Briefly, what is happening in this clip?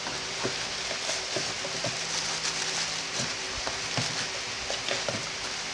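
Cardboard box being opened by hand.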